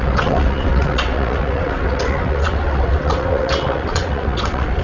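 Close-up eating sounds of spiced chicken heads and feet: irregular sharp clicks and crunches of chewing and small bones, with mouth smacks, over a steady low hum.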